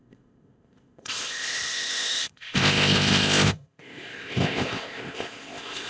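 Power tool running in two short bursts starting about a second in, the second louder, the first with a thin whine; then a quieter scratchy rubbing noise on wood, like sanding.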